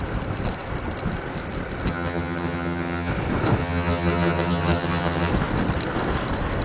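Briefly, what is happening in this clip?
Motorcycle engine running steadily at cruising speed, with wind noise on the microphone and road rumble.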